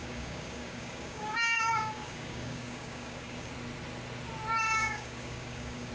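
A house cat meowing twice, about three seconds apart, each meow short and high.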